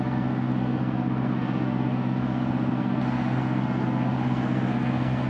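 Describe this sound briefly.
A motor running steadily at one constant pitch, a continuous even hum.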